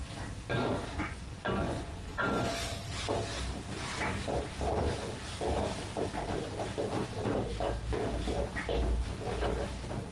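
A spatula scraping and knocking against a wok as sliced okra is stir-fried, in irregular strokes a few a second, with sizzling underneath.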